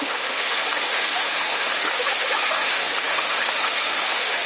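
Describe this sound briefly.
Shallow brook babbling steadily, an even rush of running water with no breaks.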